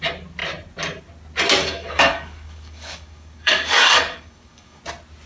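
Tap in a drill press hand tapper turning in a freshly tapped 1/4-20 hole in aluminium, short rasps about three a second. About two seconds in and again near four seconds come louder scrapes as the aluminium workpiece is moved on the steel drill press table.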